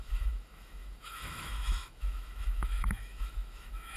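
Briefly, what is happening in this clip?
Footsteps in snow: a rasping crunch.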